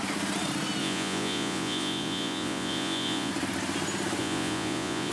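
Many motorcycle and scooter engines running at low speed in slow, crowded traffic, a steady drone with a fast engine pulse.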